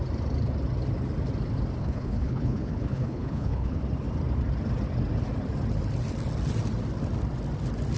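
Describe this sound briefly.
Wind buffeting a phone's microphone, a steady low rumble that grows louder, mixed with street traffic noise.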